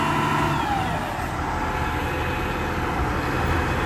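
Bucket truck's engine running at raised speed, its pitch dropping about a second in, then running steadily at a lower speed.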